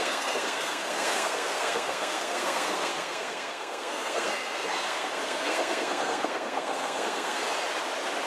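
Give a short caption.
Autorack freight cars rolling past close by: a steady clatter of steel wheels on the rails.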